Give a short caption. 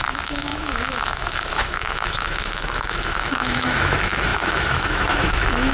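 Hot water poured in a thin, steady stream from a gooseneck kettle onto coffee grounds in a paper filter, with many small sharp clicks throughout.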